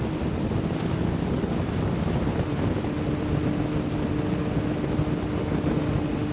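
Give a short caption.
An engine running steadily at speed under a wash of wind and rushing noise.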